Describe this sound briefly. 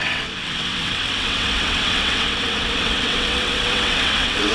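Yamaha YZ250 dirt bike engine heard from the rider's helmet, revving up and easing off again and again as it rides, under steady wind rush on the microphone.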